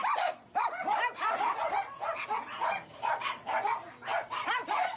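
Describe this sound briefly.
Many dogs barking at once, non-stop and overlapping.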